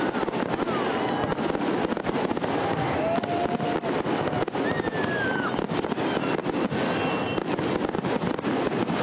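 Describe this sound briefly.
Aerial fireworks bursting in a dense, unbroken barrage: many shells going off at once, the bangs and crackles running together.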